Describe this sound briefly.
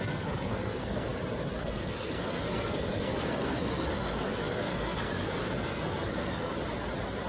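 Ocean surf washing in.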